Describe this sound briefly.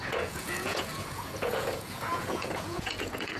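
Metal tongs clicking against clam shells, an aluminium bowl and a wire grill as half-shells are picked out and set on the grill: an irregular series of sharp clicks and clacks.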